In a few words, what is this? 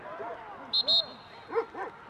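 whistle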